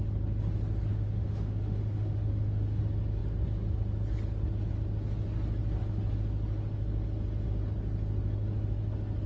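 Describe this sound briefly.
A motorboat's engine drones steadily.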